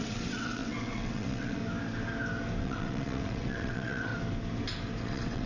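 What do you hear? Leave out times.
Water-transfer (hydrographic) auto cleaning machine running, its jets spraying and rinsing freshly dipped motorcycle parts to wash off the film residue: a loud, steady rush of spray over a low pump hum.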